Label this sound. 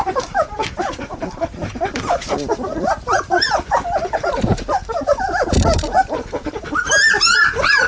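puppies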